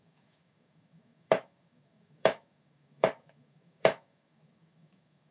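Chef's knife slicing a ripe banana into thin rounds, its edge knocking on a plastic cutting board four times, a little under a second apart.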